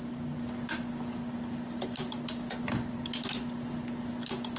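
Teletype Model 28 KSR keyboard and typing-unit mechanism clicking as it is turned over slowly by hand to send and print an R: irregular sharp metallic clicks and snaps, single and in small clusters, over a faint steady hum.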